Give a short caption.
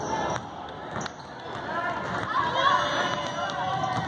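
Basketball bouncing on a hardwood gym floor during play, under the shouts of players and spectators.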